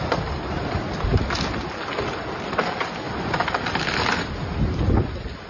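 Storm-force wind gusting hard, buffeting the phone's microphone: a loud rushing noise that swells and eases.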